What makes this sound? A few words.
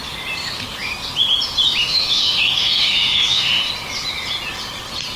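birds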